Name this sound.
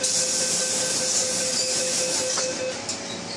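train doors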